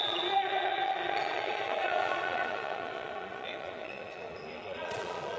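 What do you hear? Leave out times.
Handball match play in a large, echoing sports hall: a ball thudding on the court floor a few times amid held shouts and voices from players and spectators.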